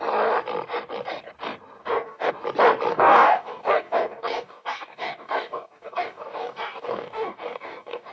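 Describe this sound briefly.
Gorilla calling: a rapid run of short, harsh grunts and pants.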